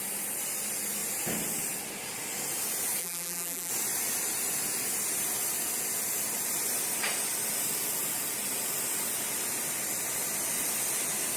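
Plasma cutting torch on a CNC table cutting steel plate: a loud, steady hiss that cuts off suddenly near the end.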